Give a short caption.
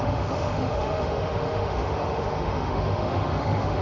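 Cabin noise of an MRT metro train running between stations: a steady rumble of wheels on rail.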